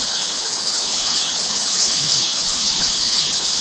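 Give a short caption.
Steady, high-pitched chorus of insects such as crickets, running evenly throughout.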